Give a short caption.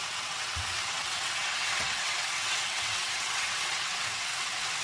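Chopped tomatoes sizzling as they go into hot sunflower oil with fried eggplant in a frying pan.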